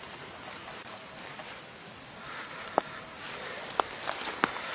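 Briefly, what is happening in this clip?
Chorus of insects in the forest.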